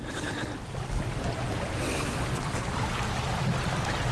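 Steady rushing of wind buffeting the microphone, with a shallow creek running, swelling over the first second and then holding.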